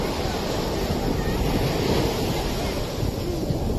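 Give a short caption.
Ocean surf washing on a beach, with wind buffeting the microphone in a steady rush.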